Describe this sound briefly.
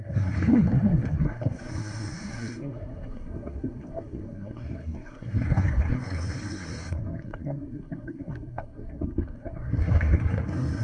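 Scuba diver breathing through a regulator underwater: a hiss on each inhale.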